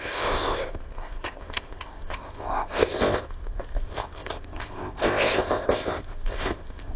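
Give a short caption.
Close-miked wet eating sounds from a person biting, sucking and chewing saucy seafood and a glazed chicken leg, in quick irregular bursts.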